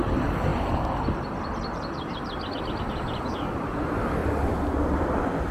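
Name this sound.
vehicle engine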